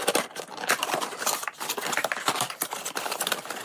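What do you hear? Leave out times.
Cardboard toy packaging being opened and pulled apart by hand: irregular scrapes, rustles and clicks of cardboard flaps and inserts, with light knocks as a hard plastic toy pram is freed from its cardboard tray.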